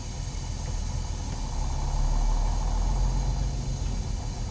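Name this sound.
truck engine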